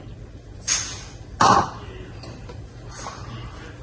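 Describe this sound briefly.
A series of separate sharp clicks and knocks.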